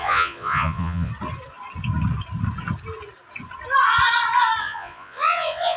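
Water trickling from a tiered clay-pot fountain into a garden fish pond, with children's voices in the background near the start and again in the second half. Two low muffled rumbles come in the first half.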